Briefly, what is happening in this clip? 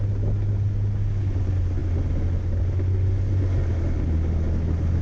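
Single-engine light aircraft's piston engine and propeller running steadily, heard inside the cockpit.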